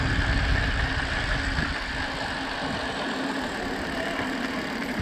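Rolling noise of a 2020 Trek Procaliber 9.6 mountain bike on a gravel path: the knobby 29-inch Maxxis tyres crunching and humming over the surface as the bike rolls along. A heavier low rumble in the first two seconds eases off.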